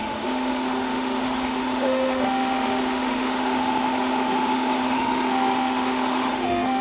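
Small desktop CNC mill milling a plastic Hammond enclosure: the spindle runs with a steady hum while a higher motor whine steps down and back up in pitch a few times as the cutting moves change.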